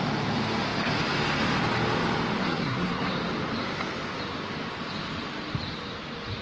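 A motor vehicle passing, its noise peaking about one and a half seconds in and then fading away. A faint high chirp repeats a little under twice a second through the second half.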